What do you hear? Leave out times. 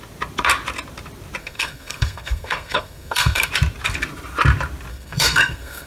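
Irregular clicks, taps and knocks as the plastic case of a FLIR thermal imaging multimeter is handled and its case screws are worked with a Phillips screwdriver.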